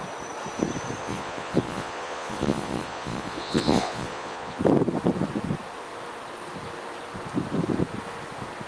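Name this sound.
wind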